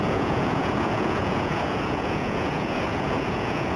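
E3 series R1 set coupled to an E2 series Shinkansen passing at speed, a loud, steady rush of air and running noise that eases slightly near the end as the last cars go by.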